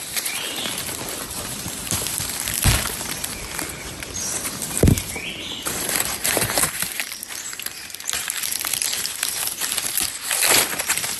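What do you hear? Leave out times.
Rustling of dry leaves and brush as someone moves through forest undergrowth and handles plant stems. Scattered sharp snaps and cracks break in, about six of them.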